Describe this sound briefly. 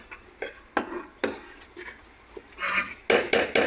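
A wooden spoon stirs and scrapes potatoes and cauliflower in an aluminium pot, with two quick runs of sharp knocks of the spoon against the pot and another knock later.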